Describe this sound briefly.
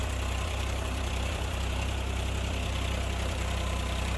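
Powertrac Euro 50 tractor's three-cylinder diesel engine running steadily under load while pulling a mouldboard plough through the soil.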